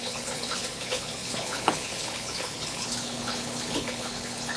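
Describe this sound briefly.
Water dripping and trickling in a vivarium's water section, over a steady low hum.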